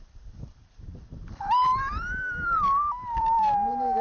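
One long, high-pitched call begins about one and a half seconds in. It rises, drops slightly and then holds a steady pitch. It plays over a low rumbling rustle.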